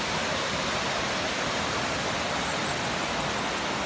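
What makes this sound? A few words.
stream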